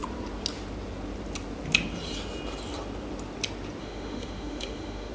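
Close-up chewing of food, with scattered wet mouth clicks and crunches, the sharpest about two seconds in.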